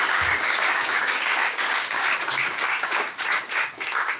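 Audience applause, dense at first, then thinning into scattered individual claps and dying away near the end.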